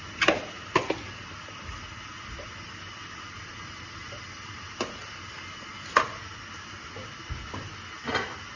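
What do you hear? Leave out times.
Salad being tossed by hand in a plastic bowl: scattered light knocks, clicks and rustles at irregular intervals over a steady faint hiss.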